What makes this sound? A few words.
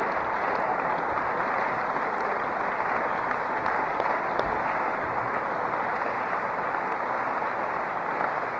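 applause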